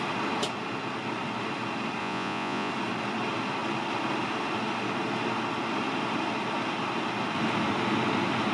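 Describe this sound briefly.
Airbus A220-100's Pratt & Whitney geared turbofan engines running at taxi power, heard from inside the cabin as the jet taxis and lines up on the runway: a steady rumble and hiss.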